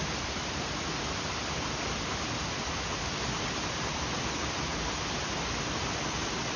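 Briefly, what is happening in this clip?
Steady, even rushing of flowing water from a stream.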